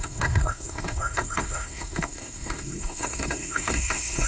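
Nighttime insects keep up a steady high trill that grows louder near the end. Scattered sharp clicks and short rising chirps sound through it.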